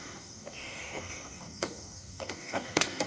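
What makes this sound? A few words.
hand tool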